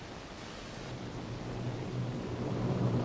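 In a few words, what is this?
aircraft engine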